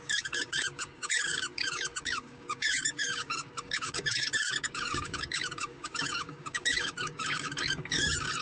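Many short, high-pitched squeaking chirps in quick succession, mostly falling in pitch, with brief gaps between runs.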